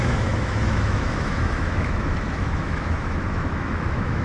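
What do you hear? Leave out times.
Street traffic heard from a moving bicycle: a steady low rumble, with a few sharp clicks and some short higher hisses.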